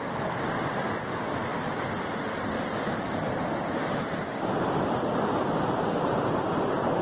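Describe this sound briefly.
Mountain river rushing over boulders in white-water rapids.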